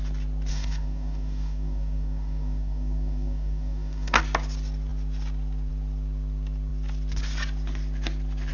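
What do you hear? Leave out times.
Paper lyric booklet of a CD being unfolded and its pages turned by hand: soft rustling broken by crisp paper snaps.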